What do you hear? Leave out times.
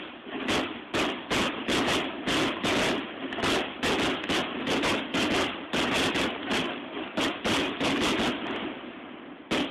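Daytime fireworks bursting overhead.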